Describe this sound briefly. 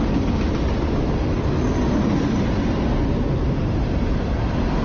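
Freight cars of a passing CSX manifest train, tank cars and covered hoppers, rolling by close at hand: a steady loud rumble of steel wheels on rail, with high-pitched wheel squeal rising and fading several times.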